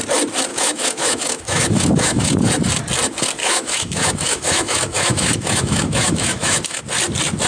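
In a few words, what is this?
hand saw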